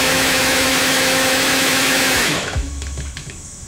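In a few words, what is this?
blender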